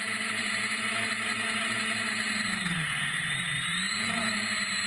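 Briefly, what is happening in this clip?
Brushless MT2206 motors and propellers of an FPV multirotor drone whining steadily in flight, with rushing air noise.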